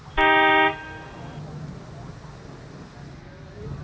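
A vehicle horn honks once, about half a second long and steady in pitch, over a low background rumble.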